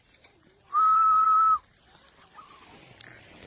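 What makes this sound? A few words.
whistle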